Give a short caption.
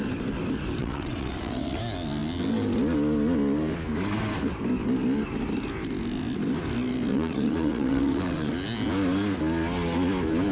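Yamaha YZ250 two-stroke dirt bike engine heard from the rider's helmet, its revs climbing and falling over and over as the throttle is worked through a rough, rutted trail.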